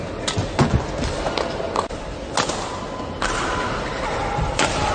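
Badminton rackets striking a shuttlecock: several sharp hits a second or two apart, the loudest at the start, about two seconds in and near the end, over a steady background hum.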